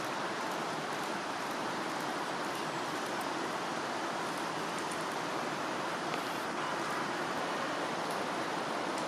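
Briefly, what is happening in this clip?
Steady rushing of a fast-flowing river, an even noise that holds without a break.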